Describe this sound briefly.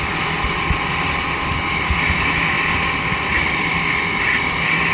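Motor of a rigid inflatable boat running underway, with water rushing along the hull and wind on the microphone.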